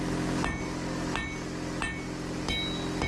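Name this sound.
hammer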